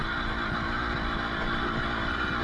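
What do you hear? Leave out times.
Balkan 50 dirt bike's small two-stroke single-cylinder engine running under way, its revs rising and falling with the throttle, with a few sharp knocks as the bike bumps over rough ground.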